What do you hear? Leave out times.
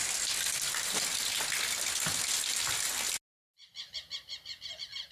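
Steady rain with water pouring off a roof edge onto leaves: an even hiss with scattered dripping taps.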